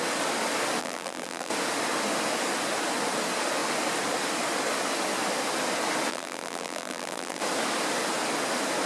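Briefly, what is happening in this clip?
Kirowa Woda, a Tatra mountain stream, rushing: a steady, even wash of flowing water with no breaks or changes.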